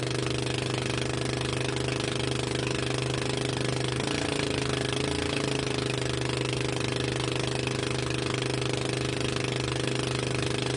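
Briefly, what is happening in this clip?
Engine of a motorized outrigger boat running steadily under load while towing a banana boat, its pitch wavering slightly now and then, over a steady hiss of wake and wind.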